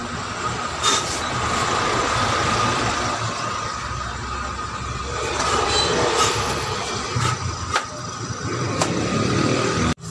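Steady din of street traffic, broken by a few sharp slaps of a barber's hands striking a customer's head during a head massage.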